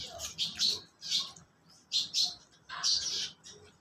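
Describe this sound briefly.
Corgi chewing pieces of Fuji apple.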